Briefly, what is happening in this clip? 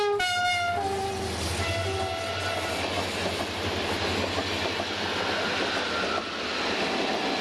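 Multi-tone air horn of a CFR class 65 diesel-electric locomotive sounded in a long run of blasts that switch between chords, quickening into rapid short toots.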